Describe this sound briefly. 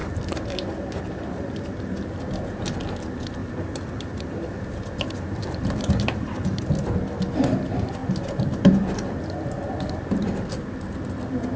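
Green slime being handled, stretched and pressed flat on a tabletop: faint sticky squishes with many small, irregular crackling clicks.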